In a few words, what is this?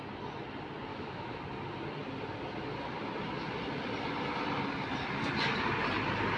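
bus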